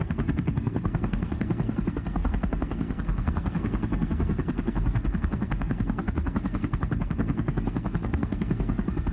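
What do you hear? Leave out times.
Light helicopter's engine and rotor heard from inside the cabin in steady forward flight: a low drone with a fast, even chopping beat.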